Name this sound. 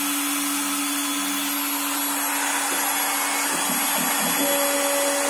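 CNC engraver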